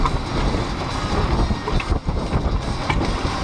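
Wind buffeting the microphone aboard a small sailboat under way, a loud, uneven rumble with the rush of the boat moving through the water.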